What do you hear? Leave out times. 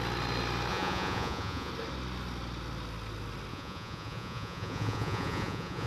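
Mahindra 265 tractor's three-cylinder diesel engine running under heavy load as it tries to pull a trolley carrying a full water tank out of deep mud.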